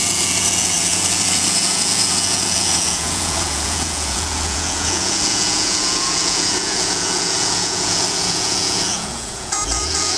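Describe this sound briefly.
Lonking wheel loader's diesel engine running under load, its speed rising and falling several times as the bucket is raised, tipped and lowered and the loader moves off.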